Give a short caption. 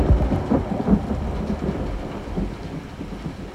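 A low thunder rumble over steady rain.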